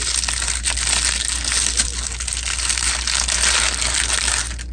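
Tissue paper crinkling and rustling as it is unwrapped by hand, with a brief lull near the end.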